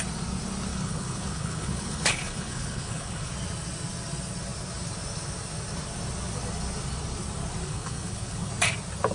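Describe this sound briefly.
Gas wok burner running with a steady low roar under a big steel wok of simmering sauce.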